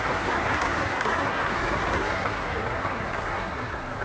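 Audience applauding, swelling at the start and easing off toward the end.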